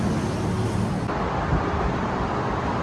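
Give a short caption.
Steady noise of road traffic on a busy multi-lane highway, with a low hum of engines.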